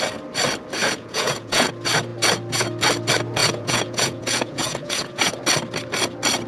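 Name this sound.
hands rubbing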